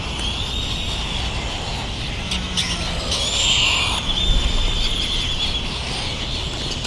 United States - Midway Atoll soundscape ...
Soundscape ... Sand Island ... Midway Atoll ... bird calls from laysan albatross ... bonin petrels ... white terns ... black noddy ... wind thru iron wood trees ... darkness has fallen and bonin petrels arrive in their thousands ... open lavalier mics on mini tripod ...